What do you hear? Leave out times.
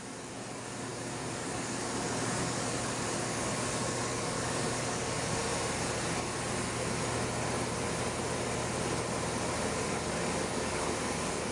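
Steady machine-shop background noise, a continuous hiss with a low hum.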